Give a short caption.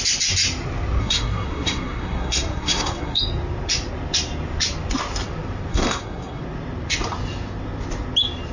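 Canaries moving about a wire cage: scattered wing flaps and sharp clicks of the birds landing on the bars.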